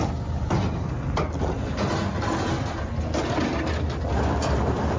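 A heavy engine running steadily, with a few sharp knocks in the first two seconds.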